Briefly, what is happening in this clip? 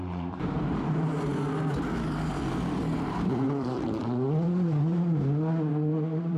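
Several rally cars passing one after another on a stage, engines revving hard, the pitch climbing and dropping repeatedly through gear changes and lifts, with some tyre noise on the loose surface.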